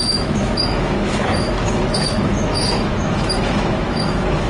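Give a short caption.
Windmill millstones grinding wheat.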